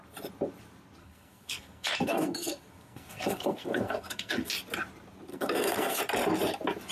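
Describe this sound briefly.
Screwdriver turning screws out of a Toro Power Shovel's plastic housing: many small clicks and scraping rubs, as parts of the housing are shifted and handled.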